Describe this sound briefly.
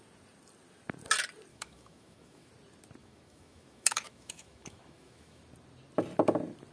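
A metal spoon clinks and scrapes against metal cookware with sharp, scattered knocks.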